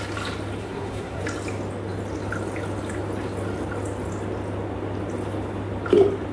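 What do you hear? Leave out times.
Water poured in a steady trickle from a plastic bottle into a Thermomix's stainless steel mixing bowl, with small drips and splashes.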